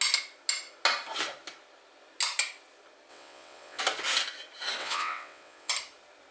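A utensil scraping and clinking against the inside of a stainless steel cooking bowl as cooked rice is scooped out: a string of short metallic knocks and scrapes, with a longer scrape about halfway through.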